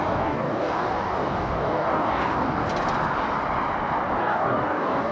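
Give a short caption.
Motorway traffic: lorries and cars passing close by, a steady wash of tyre noise and diesel engine drone that swells and fades as each vehicle goes by.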